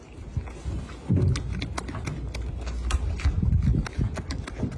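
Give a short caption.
Golden snub-nosed monkey eating a red date up close: irregular sharp clicks and smacks of chewing.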